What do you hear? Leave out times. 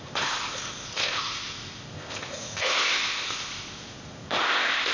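Ceremonial drill rifles being spun and handled.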